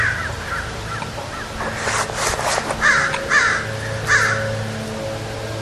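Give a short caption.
Crow cawing faintly.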